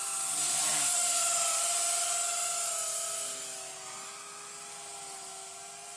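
Blade 130X electric RC helicopter flying alongside a second RC helicopter, their motors and spinning rotors whining in several steady tones that waver slightly in pitch. The sound is loudest over the first three seconds, then drops about half-way through.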